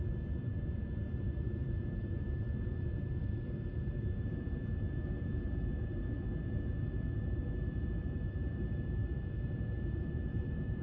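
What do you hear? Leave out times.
Jet airliner's engines at takeoff power, heard from inside the cabin: a steady loud rumble with a high whine held on one pitch.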